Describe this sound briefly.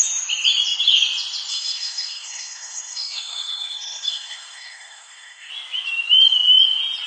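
Several songbirds singing in a forest.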